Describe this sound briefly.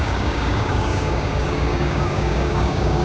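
Combine harvester's diesel engine running steadily close by.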